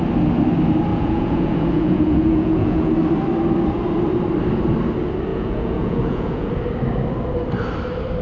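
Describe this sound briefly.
Tokyo Metro Marunouchi Line train running: a steady rumble of wheels on rail, with the traction motors' whine slowly rising in pitch as the train gathers speed.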